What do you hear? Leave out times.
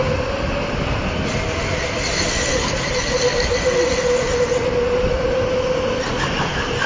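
Electric go-kart motor whining at full race pace, its pitch rising and falling with speed through the corners, over a steady rushing noise.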